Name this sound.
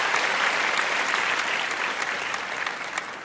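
applause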